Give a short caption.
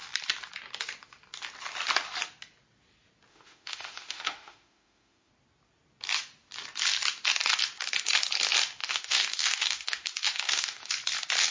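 Plastic blind-bag packaging crinkling as it is handled and opened, in rapid bursts.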